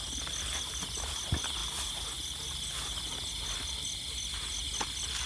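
Night insects chirring: a steady high buzz with a quick pulsing chirp above it, and a couple of faint knocks.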